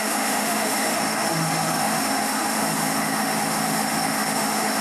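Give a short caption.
Pressure washer running steadily: an even motor-and-pump drone with the hiss of the water jet, swelling a little now and then as the spray shifts.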